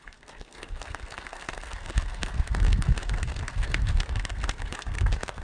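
Outdoor audience applauding, building over the first two seconds from scattered claps to full applause, with a heavy low rumble underneath from about two and a half seconds in.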